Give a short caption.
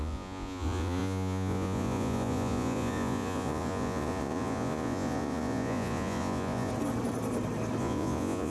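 Caterpillar D7R crawler dozer's diesel engine running steadily under work.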